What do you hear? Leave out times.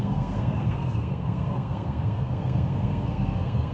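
Steady low drone of a vehicle's engine and road noise, heard from inside the cabin while driving slowly in city traffic.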